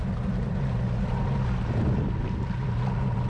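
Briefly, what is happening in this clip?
Motorboat engine running steadily while underway, with wind and water rushing past.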